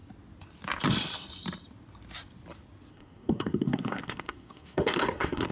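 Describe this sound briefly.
Handling noise close to the phone's microphone: irregular rustling, scraping and clicks as a toy and the phone are handled.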